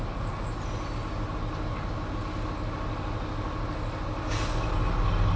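Class 70 GE PowerHaul diesel locomotive's engine running with a steady low rumble. About four and a half seconds in, a rush of hiss starts and the sound grows louder.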